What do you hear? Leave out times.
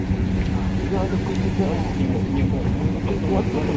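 Passenger van engine idling with a steady low hum, while people talk in the background.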